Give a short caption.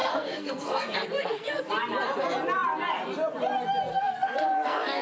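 Many people talking loudly over one another in a room.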